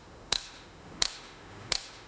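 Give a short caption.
Hammer driving an iron steeplejack's dog (holdfast hook) into a chimney's brickwork.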